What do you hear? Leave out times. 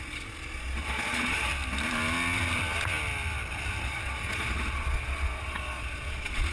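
Dirt bike engine revving up and down as it is ridden along a rough trail.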